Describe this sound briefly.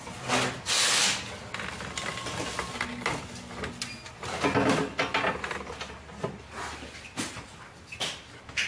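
Hand work on a car's front end.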